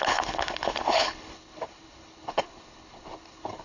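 Handling on a wooden workbench, with wood pieces and clamps knocked and shifted: a quick run of sharp knocks and clicks over the first second and a half, then only a few faint clicks.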